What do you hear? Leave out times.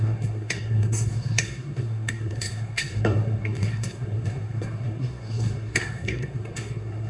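Metal spoon clinking and scraping against a glass jar while scooping out sugar: irregular light clicks throughout.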